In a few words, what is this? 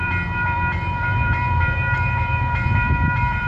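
level crossing bell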